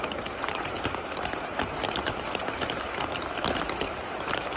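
Steady rain, an even hiss dotted with many sharp ticks of drops landing close by.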